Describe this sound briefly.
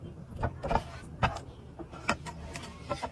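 A spatula scraping and tapping in a nonstick frying pan as crinkle-cut fries are scooped out of the oil onto a plate: a scatter of short clicks and scrapes over a low steady hum.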